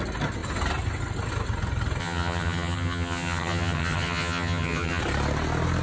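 Engine of a vintage open-wheeled racing car running loudly as the car pulls away. The sound falls away sharply about six seconds in, then fades.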